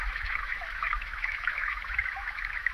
Vyžuonos, Lithuania, flooded river hydrophone
hydro in the flooded river